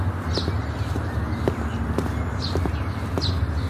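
Footsteps on pavement at a walking pace, about two steps a second, with a small bird repeating a short falling chirp over a steady low outdoor rumble.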